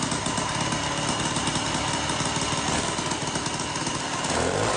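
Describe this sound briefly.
Rebuilt Toro snowblower two-stroke engine on a homemade minibike, running fresh after a top-to-bottom rebuild.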